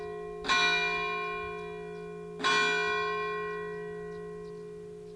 alto, castello, silent village, church - hour bell
the silence of the village, some wind and birds, then the hour bell of the church, which is always repeated in this region after 5 min.
soundmap international: social ambiences/ listen to the people in & outdoor topographic field recordings
14 July 2009, 12:23